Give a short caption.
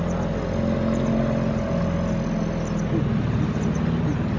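A small motorboat's engine running steadily, driving the wooden boat along the river.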